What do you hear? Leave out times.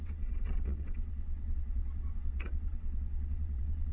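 Polaris RZR side-by-side's engine idling steadily while the machine stands still.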